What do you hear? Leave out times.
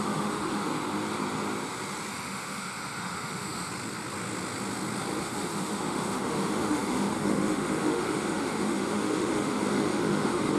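Bombardier Q300 (Dash 8-300) turboprop's Pratt & Whitney PW123 engines and propellers running at low power on the ground: a steady propeller drone with a high turbine whine.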